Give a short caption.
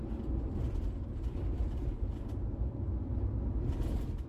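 Engine and road noise of a Daihatsu Gran Max van, heard from inside the cabin while driving.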